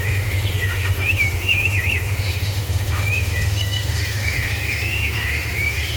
The Staiths, Gateshead UK - DAWN CHORUS RECORDING AT THE STAITHS, GATESHEAD
A 20 min recording of the 2020 Dawn Chorus. Recorded at The Staiths, Gateshead between the hours of 4.30am and 5.30am.
A wonderful vivid soundtrack, featuring a wide variety of bird sounds and noises erupting first thing in the morning.
England, United Kingdom